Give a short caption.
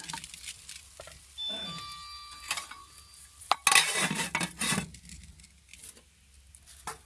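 Okra masala frying and sizzling in an aluminium pot, stirred and scraped with a wooden spatula.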